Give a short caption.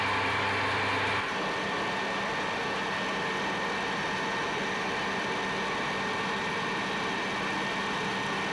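Metal lathe running under power feed, turning a steel shaft with an insert cutting tool: a steady machine hum and whine with the hiss of the cut.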